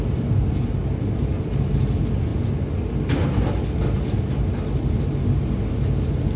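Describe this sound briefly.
Commercial kitchen extractor hood fan running with a steady low rumble.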